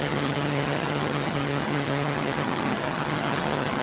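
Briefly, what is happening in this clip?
BTS Gold Line Bombardier Innovia APM 300 rubber-tyred people mover train at the platform: a low steady hum from its electric equipment over constant noise.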